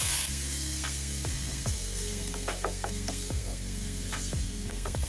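Grated shallots and garlic frying in margarine in a small nonstick pan, the sizzle dropping suddenly to a faint hiss about half a second in. Scattered clicks and taps of a wooden spatula stirring against the pan.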